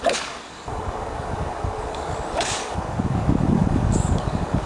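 Golf club heads striking balls off the tee: three sharp cracks, each from a different full swing, about two and a half seconds apart.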